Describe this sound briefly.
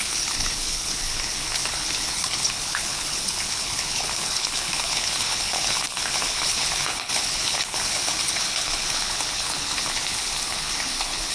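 Soaked chana dal (split Bengal gram) deep-frying in hot oil inside a wire-mesh strainer: a steady sizzle with scattered crackles and pops.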